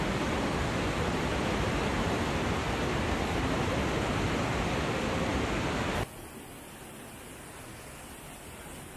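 The Rhine Falls' rushing water: a loud, steady, even wash of falling and churning water. About six seconds in it cuts abruptly to a quieter recording of the falls.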